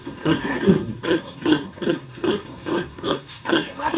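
Nursing sow grunting in a steady rhythm, about two to three short grunts a second, while her piglets suckle: the sow's nursing call.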